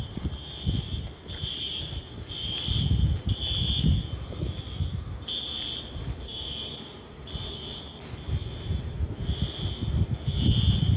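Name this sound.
beeping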